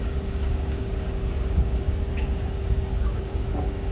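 A fast passenger ferry's engines running as it cruises past: a steady low rumble with a steady hum above it.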